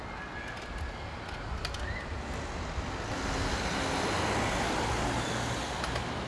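City street traffic noise: a steady rumble of vehicles, swelling as one passes a little past halfway, with a few faint clicks.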